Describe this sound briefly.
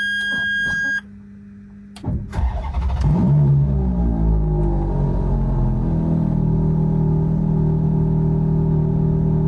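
Ferrari 430 Scuderia's 4.3-litre V8 being started.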